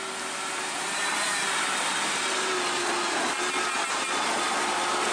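Diesel engine of a UD Trucks LPG tanker truck running as the truck creeps slowly past over a rough, muddy road: a steady drone with a slowly wavering tone.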